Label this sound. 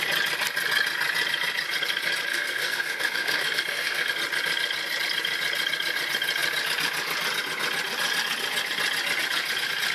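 outboard motor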